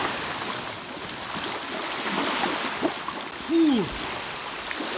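Shallow sea water splashing and lapping as a man wades and pushes at a flat rock. About two-thirds of the way through comes one short shout that falls steeply in pitch.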